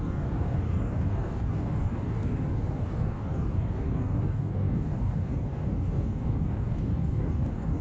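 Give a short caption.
Boeing 747-400's four jet engines at takeoff thrust, heard from inside the cabin: a loud, steady low rumble as the airliner accelerates down the runway and lifts off.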